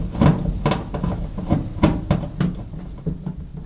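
Screwdriver undoing the screws of a washing machine's rear access panel, with a run of irregular small clicks and knocks.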